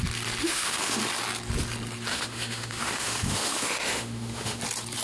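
Clear plastic wrap being pulled and bunched up off a large cardboard box, crinkling and crackling irregularly.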